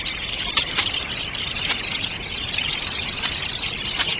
Palast der Republik demolition
Workers cut concrete floor into sections.